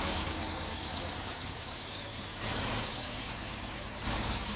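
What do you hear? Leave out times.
Band-saw mill machinery running steadily: a low motor rumble under a loud hiss.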